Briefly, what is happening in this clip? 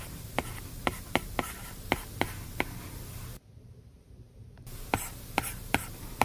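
Apple Pencil tip tapping and sliding on an iPad's glass screen while writing large Japanese characters by hand.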